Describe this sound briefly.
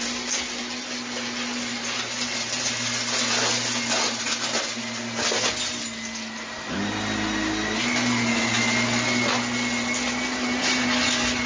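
Bagless upright vacuum cleaner running steadily on carpet, with frequent crackles and rattles as small crunchy bits of debris are sucked up into the clear canister.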